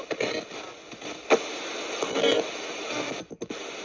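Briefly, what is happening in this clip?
Ghost-box radio sweeping through stations: steady static hiss broken by short, chopped snatches of broadcast sound.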